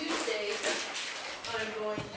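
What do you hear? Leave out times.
Indistinct voices of people talking in the room, in two short stretches, with a few light clicks between them.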